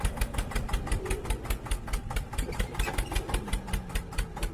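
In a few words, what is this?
tractor engine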